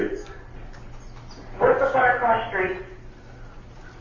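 Voices from a recorded 911 phone call played back over courtroom speakers: muffled, phone-quality talk in two short stretches.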